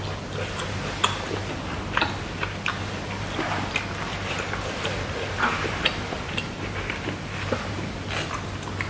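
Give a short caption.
Close-miked chewing and wet mouth clicks and smacks as a person eats pieces of roast pork in chili blood sauce, picked up with the fingers.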